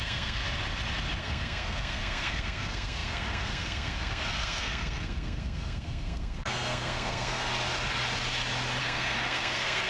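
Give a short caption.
Case IH Quadtrac 620 track tractor's engine running steadily under load while pulling a cultivator and roller.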